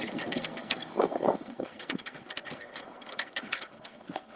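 Small metallic clicks and clinks from a coil-spring compressor being tightened with a ring spanner on a car's front coil spring, with a couple of louder clinks about a second in.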